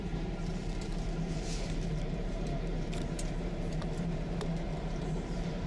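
Steady drone of a ferry's engines, a constant low hum with a few faint ticks over it.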